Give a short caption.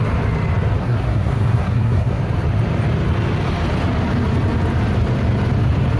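Busy street traffic: a bus, a small truck and motorcycles passing close by, with a steady rumble of engines and tyre noise.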